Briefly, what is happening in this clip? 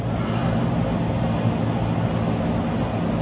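A machine or engine running steadily.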